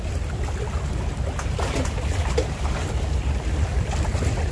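Wind buffeting the microphone as a low, unsteady rumble, with small waves lapping and splashing against the shoreline rocks.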